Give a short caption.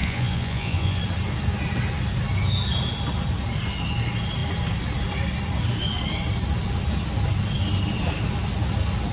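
Steady high-pitched drone of insects in the trees, with scattered short chirps over it and a low rumble underneath.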